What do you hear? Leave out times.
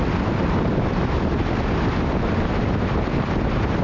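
Steady rush of wind and road noise from a moving car, with wind blowing over the microphone.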